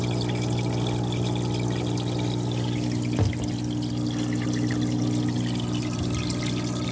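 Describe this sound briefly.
Aquarium filter running in a fish tub: water steadily pouring and trickling back into the tank over a steady low electric hum from the pump motor.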